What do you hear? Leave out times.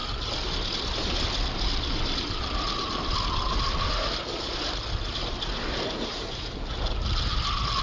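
Fixed-spool fishing reel being wound in under the load of a hooked fish.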